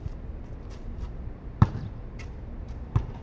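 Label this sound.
basketball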